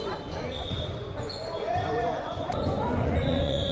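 A volleyball bounced on a hardwood gym floor a few times ahead of a serve, each bounce a short sharp impact, with players' voices echoing in the large hall.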